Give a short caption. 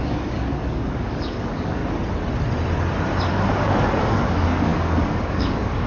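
Outdoor city traffic noise.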